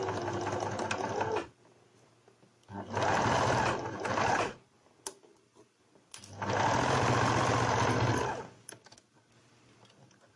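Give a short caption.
Domestic electric sewing machine stitching a pinned seam through two layers of jersey fabric in short runs.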